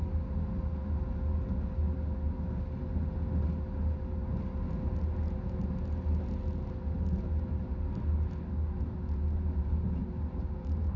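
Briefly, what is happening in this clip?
Running noise of a Busan Metro Line 4 rubber-tyred light-rail train cruising along its guideway, heard from inside the front car.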